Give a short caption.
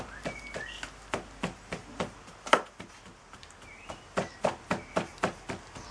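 Wooden hand rammer tamping moulding sand into a wooden moulding flask.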